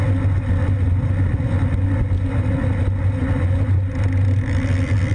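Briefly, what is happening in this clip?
Wind buffeting the microphone of a bicycle-mounted camera at racing speed, about 20 to 25 mph: a loud, steady low rumble.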